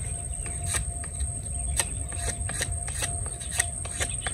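Knife whittling a skewer: short, sharp cuts and clicks at an irregular pace, about two or three a second.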